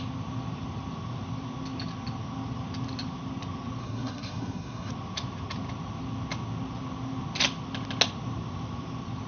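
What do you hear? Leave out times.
Metallic clicks of a Model 1917 Enfield bolt-action rifle's action being worked by hand: a few sharp clicks.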